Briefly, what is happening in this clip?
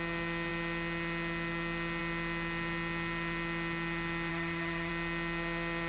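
Airstar Mongoose RC helicopter's motor and rotor running with a loud, steady whine, heard close up from on board.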